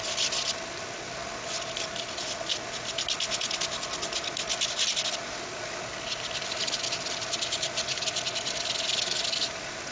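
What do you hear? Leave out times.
Small paintbrush dabbing and stroking paint onto a paper journal page.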